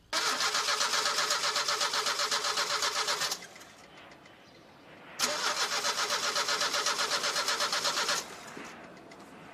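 A car's starter motor cranking the engine in two attempts of about three seconds each, with rapid even pulsing; both stop abruptly. The engine does not catch: the car won't start.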